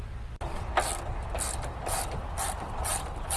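Hand ratchet wrench clicking in short strokes about twice a second as it loosens a hood latch bolt.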